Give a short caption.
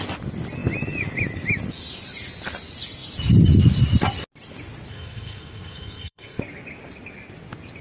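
A few sharp knocks.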